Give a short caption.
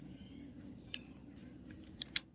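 Rusty steel gun parts clinking and clicking as they are handled, unscrewed and set down on concrete, with a screwdriver tapping and scraping on metal.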